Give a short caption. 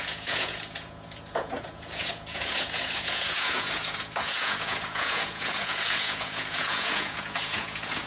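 Packaging being unwrapped by hand to get a shipped orchid out: irregular crinkling, rustling and tearing of wrapping.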